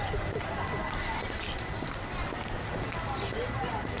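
Outdoor location sound: a steady background hiss with scattered light clicks and faint, indistinct voices.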